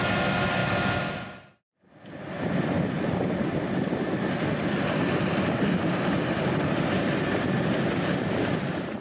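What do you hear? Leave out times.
Claas Trion 530 combine harvester working through standing maize, with a tractor and grain trailer running alongside, heard as four short clips that each fade in and out.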